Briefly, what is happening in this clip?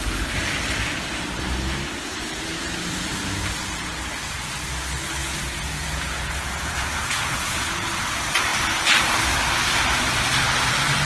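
Street traffic noise as an SOR EBN 11 battery-electric city bus drives past on wet asphalt: tyre hiss over a low electric drive whine that rises and falls in pitch as the bus speeds up and slows.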